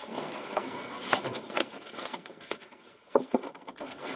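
Breath blown into the air hole of a plastic milk-jug siphon shower to prime it, with plastic handling noise and a couple of sharp knocks about three seconds in.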